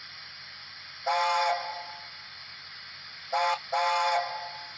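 Sound decoder in a Dapol OO gauge Gresley A4 model steam locomotive sounding its whistle through the model's small speaker: one blast, then a short and a longer blast a couple of seconds later. A steady hiss runs underneath throughout.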